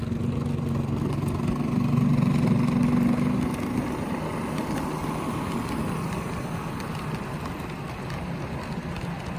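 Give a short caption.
HO scale model diesel locomotive and freight cars running on the layout track.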